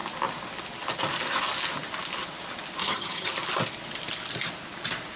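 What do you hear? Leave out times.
Hands opening a cardboard trading-card hobby box and lifting out its foil-wrapped packs: irregular taps and knocks of cardboard and packs being set down, with some rustle and crinkle of the foil wrappers.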